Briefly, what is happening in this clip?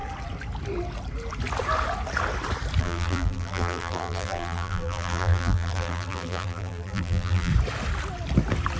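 Shallow seawater splashing and sloshing around a giant inflatable water-walking ball as two children scramble and tumble inside it, with small irregular splashes and knocks, over a steady low rumble of wind on the microphone.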